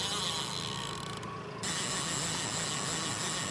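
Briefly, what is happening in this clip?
Fishing reel being cranked with short mechanical clicks as line is wound in against a hooked chinook salmon, over a steady low hum.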